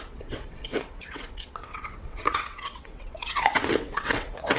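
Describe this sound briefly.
Hard ice being bitten and chewed.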